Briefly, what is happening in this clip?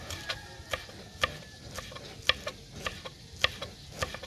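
A knife chopping green onions on a wooden board, a steady run of sharp knocks.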